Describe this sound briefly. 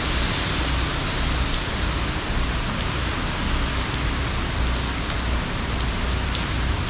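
Heavy hurricane rain pouring steadily onto a pool and its tiled deck under a screen enclosure.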